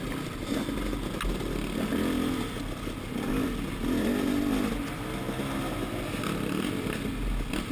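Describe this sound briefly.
KTM dirt bike engine running and revving up and down in repeated surges on a rough trail, with chassis rattle and a couple of sharp clicks.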